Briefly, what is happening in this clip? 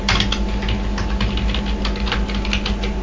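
Computer keyboard keys clicking in quick, irregular runs of typing, over a low steady hum.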